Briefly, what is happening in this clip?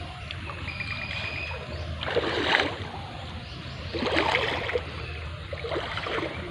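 Water splashing and sloshing in about seven separate bursts as a person wades through shallow pond water, with faint bird chirps between them.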